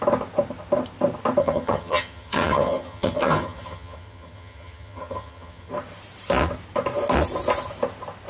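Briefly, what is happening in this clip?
A small soft robot being handled on a wooden desk.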